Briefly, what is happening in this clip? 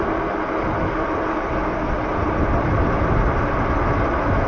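Wind rushing over the microphone on an e-bike ridden at speed on pavement, with a steady low whine from the bike's electric drive.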